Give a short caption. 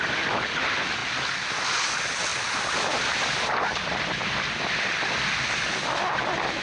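Wind buffeting the microphone over the rush of waves along the hull of a sailboat under way.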